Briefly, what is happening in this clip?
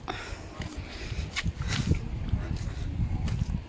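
Footsteps crunching over stony ground, with scattered sharp clicks of stones underfoot.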